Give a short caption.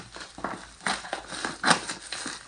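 Scissors snipping through a parcel's plastic wrapping and packing tape, and the plastic crinkling as it is pulled and turned: faint, irregular rustles and snips.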